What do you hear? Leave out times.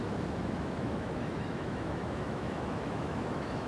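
Small ocean waves breaking and washing in on the shore.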